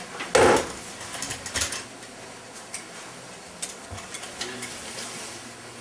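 A single loud knock about half a second in, then faint scattered clicks and small handling noises from a door being eased shut.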